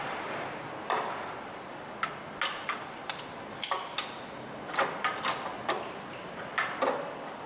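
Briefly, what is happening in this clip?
Irregular metal clicks and clinks as the wet timing belt assembly of a Ford 1.8 TDCi (steel sprockets, belt and plastic guides) is slotted onto the crankshaft and pump shaft.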